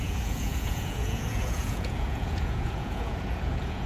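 Steady outdoor background noise in a city park: a low rumble with an even hiss above it.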